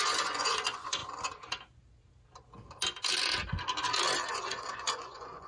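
A marble rolling and clattering through a plastic marble run for about two seconds. After a short pause it drops with a sharp clack, rolls and rattles on through the track, and ends with a last click.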